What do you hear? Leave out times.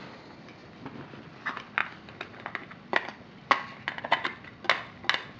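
Border collie gnawing on a hard chew item.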